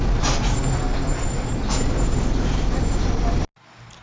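Inside a moving city bus: a loud, steady low rumble of engine and road noise with occasional rattles. It cuts off abruptly about three and a half seconds in.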